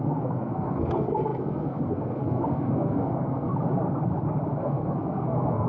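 Underwater ambience of water moving in murky, surging sea water: a steady rushing noise, with a single short knock about a second in.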